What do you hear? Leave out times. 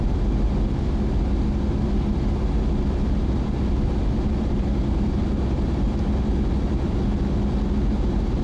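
A car driving at a steady speed, heard from inside the cabin: an even rumble of engine and tyre road noise with a low hum.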